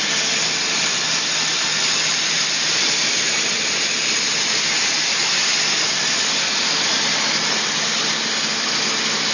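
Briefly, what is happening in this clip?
Bobst Media folder-gluer running at production speed, folding and gluing envelope gift card holders.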